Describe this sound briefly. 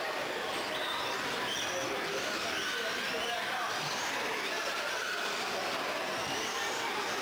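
Electric radio-controlled race trucks running laps on an indoor track: a steady din with many short whines rising and falling as they speed up and slow down, with voices in the hall behind.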